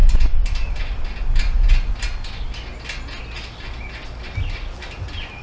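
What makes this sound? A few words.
ratchet wrench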